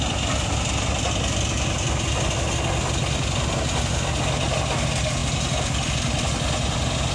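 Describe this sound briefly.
Engine-driven wood grinder running steadily as coconut fronds are fed through and ground into chips and dust. There is a constant low engine beat under the grinding noise.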